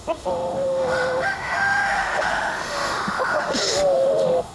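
Roosters crowing: two long crows, one after the other, the second lasting nearly three seconds. A short rattle a little before four seconds in as the net cage is lifted.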